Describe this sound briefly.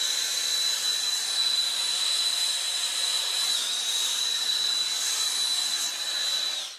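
Handheld gas torch burning with a steady hiss and a high whistle, heating an aluminium frame corner to melt brazing rod into a crack.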